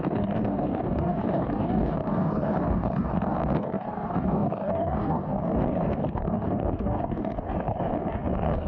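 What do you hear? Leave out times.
Loud, steady rushing of a rain-swollen creek and waterfall, with no breaks.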